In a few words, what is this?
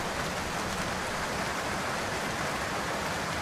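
rain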